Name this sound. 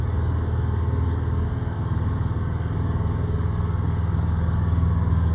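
boat engine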